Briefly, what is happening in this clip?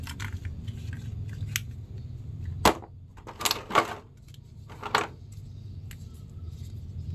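Plastic action figures and their accessories handled over a plastic bag: scattered sharp clicks and crinkles.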